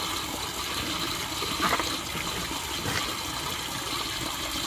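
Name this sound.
water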